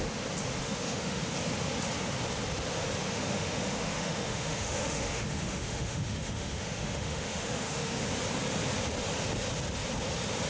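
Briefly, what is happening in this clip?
Storm surf on the Black Sea: large waves breaking and foaming one after another, a continuous rush of water noise with wind.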